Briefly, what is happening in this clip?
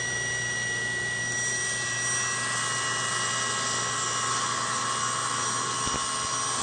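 Table saw running steadily while thin ebony strips are ripped into stringing.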